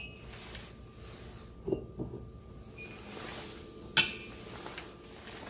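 Ceramic mugs clinking and knocking as they are lifted off a cabinet shelf and set down, a handful of separate clinks with the loudest about four seconds in.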